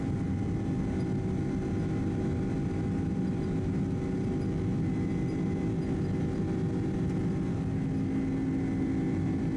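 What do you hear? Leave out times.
Boeing 767's General Electric CF6 turbofan engines heard loudly from inside the cabin just ahead of the engine.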